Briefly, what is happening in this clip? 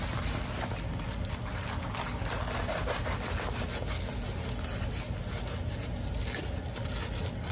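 Plastic packaging and a rolled diamond painting canvas with its plastic film rustling and crinkling as they are handled, with a few sharp clicks and scrapes.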